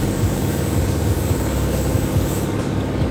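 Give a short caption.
Steady drone of workshop machinery.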